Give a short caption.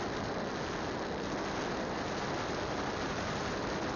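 Electric motor and propeller of an HK Skipper RC waterplane in flight, heard from a camera riding on the airframe.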